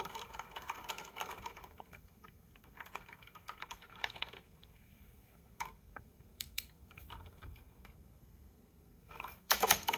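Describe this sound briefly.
Typewriter-style mechanical keyboard with round retro keycaps being typed on: runs of rapid clicky keystrokes separated by short pauses.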